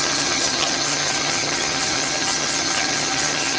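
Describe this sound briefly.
Soft-serve ice cream machine running: a steady, loud mechanical hum with several held whining tones.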